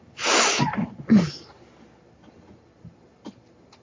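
A woman's sudden breathy outburst: a long rush of breath just under half a second in, then a shorter one with a voiced tail that falls in pitch. A few faint ticks follow.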